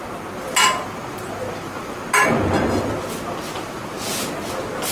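Kitchen dishes or utensils clinking twice, about a second and a half apart; the second knock rings on briefly.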